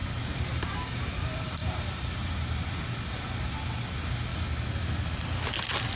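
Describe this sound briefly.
Steady low hum of grocery-store ambience.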